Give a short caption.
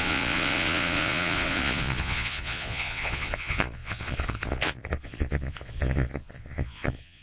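Motorcycle at speed with a loud, steady rush of engine, road and wind noise.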